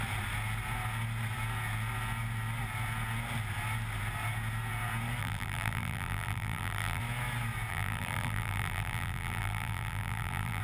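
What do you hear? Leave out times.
Lynx Rave RE 600 snowmobile's two-stroke twin engine running hard at speed. It is loud and steady, with its pitch wavering up and down as the throttle changes.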